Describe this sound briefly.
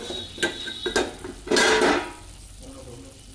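Metal lid lifted off a stainless steel kadai: a few light metal clinks.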